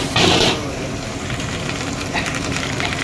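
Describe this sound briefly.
Metal ladle scraping and clanking against a large metal wok as rice is stir-fried, over a steady sizzle.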